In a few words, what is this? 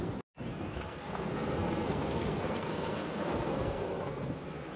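ocean waves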